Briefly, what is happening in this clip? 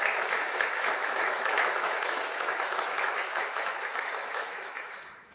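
Audience applauding.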